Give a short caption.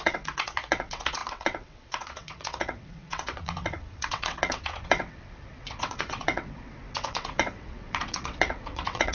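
Fast typing on an NK65 Entry Edition mechanical keyboard with lubed TKC Banana Split linear switches and SA keycaps.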